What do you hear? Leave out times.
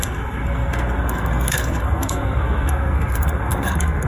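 Plastic shrink-wrap on a CD jewel case being slit with a small knife and peeled off. There are scattered small clicks and scrapes.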